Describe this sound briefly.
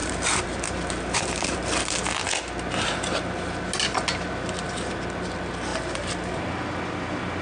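A knife cracking through the hard candy shell of a whole candy apple and slicing the apple on a cutting board.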